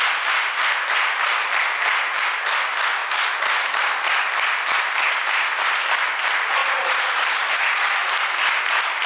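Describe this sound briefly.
A concert audience applauding steadily and loudly, a dense continuous clapping from a large crowd.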